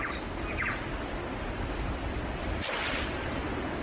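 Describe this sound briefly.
Small birds chirping.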